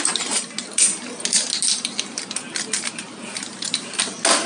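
Light clicks and rattles of USB flash drives being handled and swapped at a laptop's port, with one sharper, louder click near the end.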